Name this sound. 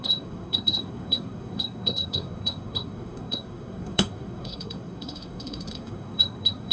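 power supply beeper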